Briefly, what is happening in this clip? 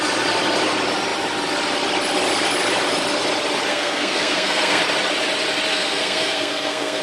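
Steady machinery noise from a pit-type gas carburizing furnace installation: a motor's hum with several steady tones over a broad rushing noise.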